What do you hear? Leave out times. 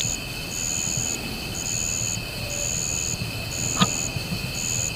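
Night insects calling: a steady high-pitched chorus of trills.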